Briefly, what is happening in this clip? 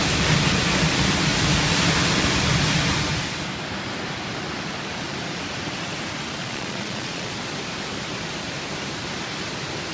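Waterfalls and fast river water rushing steadily.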